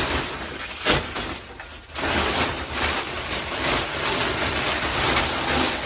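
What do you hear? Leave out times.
Thin plastic wrap crinkling and rustling as it is pulled off a folded metal canopy frame, irregular crackles with a few short pauses.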